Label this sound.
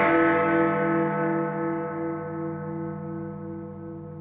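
bell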